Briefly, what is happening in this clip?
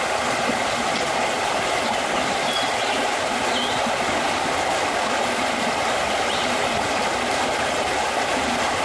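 Shallow rocky creek flowing steadily over stones and ledges.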